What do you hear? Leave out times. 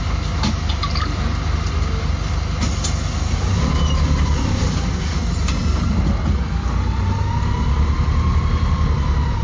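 Traffic at a bus station: minibus and car engines running and moving off, a steady low rumble.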